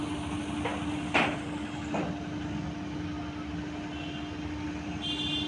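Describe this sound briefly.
Steady background rumble with a constant low hum, like a nearby engine or traffic, with a few faint high chirps now and then.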